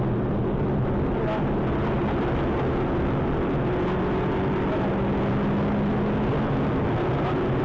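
Subaru Impreza rally car's flat-four engine running hard at fairly steady high revs under load at stage speed, very loud, over a constant rush of tyre and road noise heard from inside the car.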